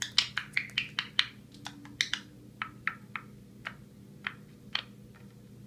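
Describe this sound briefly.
Budgerigar chattering and chirping.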